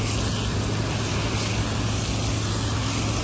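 Garden hose spray nozzle running, a steady hiss of water spray falling on the soil.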